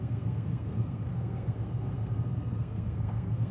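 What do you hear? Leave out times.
Steady low rumble of restaurant room ambience, with a few light clinks and taps of tableware.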